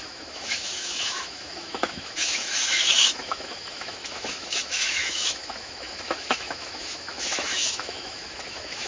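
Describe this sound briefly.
A steady, high-pitched insect drone runs throughout.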